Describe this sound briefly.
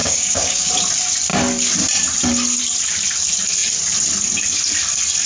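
Kitchen tap running into a stainless steel sink while dishes are rinsed under it, with a few sharp clinks of crockery.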